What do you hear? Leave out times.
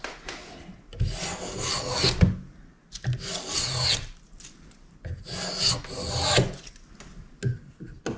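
A small hand plane shaving a spruce violin bass bar, in a series of uneven push strokes with brief pauses and light knocks between them.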